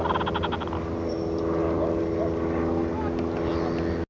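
A steady, low motor hum at one unchanging pitch. In the first second there is a short, rapid trill of about a dozen quick pulses.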